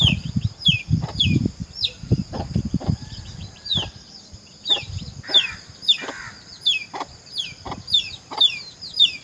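A bird calls over and over, a short falling note about twice a second, pausing briefly near the middle, over a steady high-pitched buzz. In the first few seconds, wind gusts rumble on the microphone.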